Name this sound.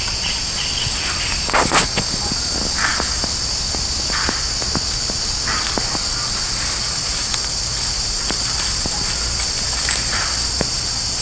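insects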